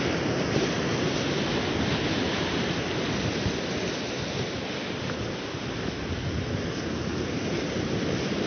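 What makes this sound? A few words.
ocean waves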